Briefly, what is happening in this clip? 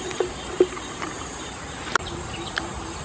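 Steady high-pitched chorus of insects, with scattered sharp clicks and crackles.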